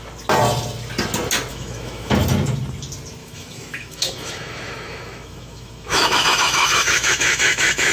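A few knocks and clunks, then near the end water gushing out of the leaking Burnham Alpine boiler's piping in rapid pulses, about six a second.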